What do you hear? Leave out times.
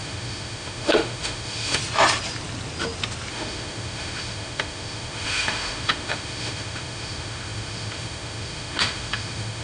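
Scattered light metallic clicks and knocks as the oil cooler assembly's metal hose and bracket are handled and pushed into position against the engine block.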